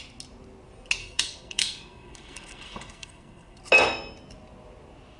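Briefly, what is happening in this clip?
Steel flat-bar pieces being handled and set down on a steel welding table: a series of separate sharp metal clinks and knocks.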